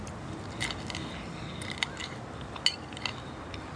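Scattered light clinks and taps of cutlery on plates and glass. The sharpest comes about three quarters of the way through and rings briefly.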